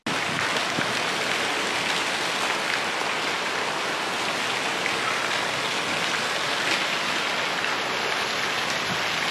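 Steady splashing of a garden fountain's jet falling into its pool, an even rush of water that drops out for an instant just after the start.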